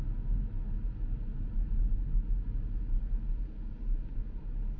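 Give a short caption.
Car driving through city streets.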